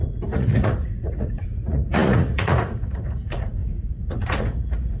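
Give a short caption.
A handful of short knocks and thuds from parts and tools being handled.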